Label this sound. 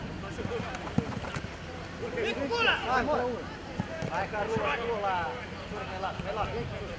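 football players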